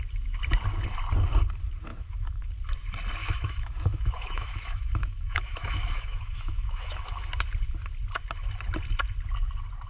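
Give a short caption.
A person wading through shallow muddy water, legs sloshing and splashing irregularly with each step, over a steady low rumble of wind on the microphone.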